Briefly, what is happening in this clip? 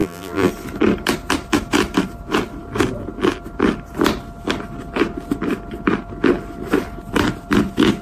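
Chunks of compressed starch bitten and chewed close to the microphone.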